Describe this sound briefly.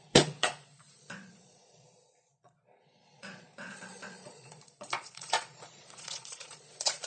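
Metal clattering, clicks and knocks as the RZBA-04-04M radiometer's metal case is opened and its wire-mesh detector panel is lifted out. The knocks come irregularly.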